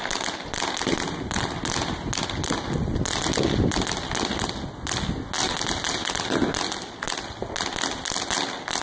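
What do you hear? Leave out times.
Consumer fireworks going off: a continuous, dense crackle of rapid pops and sharp bangs.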